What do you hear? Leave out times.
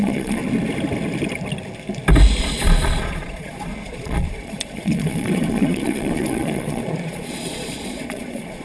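A scuba diver breathing through a regulator underwater.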